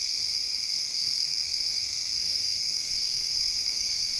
Forest Evening #3
Stereo field recording taken at 7PM EST deep in the woods of rural North Carolina on the eastern seaboard of the United States. Largely free of human sounds.
birds, nature, field-recording, insects, ambiance, breeze